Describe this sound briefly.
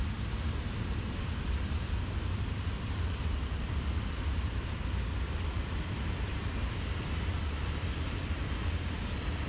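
Long freight train of open wagons rolling past steadily, a continuous rumble of wagon wheels on the rails.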